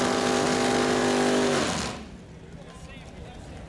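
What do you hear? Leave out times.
Vintage muscle car engines accelerating hard down a drag strip, their pitch climbing and stepping through gear changes.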